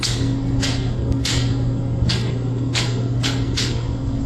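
A steady low indoor hum, with short scuffing noises at irregular intervals, about eight of them.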